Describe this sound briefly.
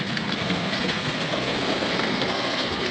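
OO gauge model goods train running along the layout track: a dense rattle of many fine clicks that grows louder as the train comes closest.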